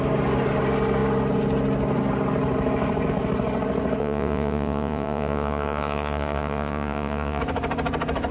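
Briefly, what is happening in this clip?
Helicopter engine and rotor running steadily, its pitch shifting slightly, while fireworks mounted on it spray sparks.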